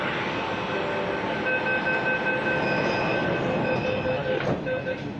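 Delhi Metro Magenta Line train at an underground platform: a steady rumble and hiss, with a steady high whine from about one and a half seconds in. A single sharp knock comes about four and a half seconds in.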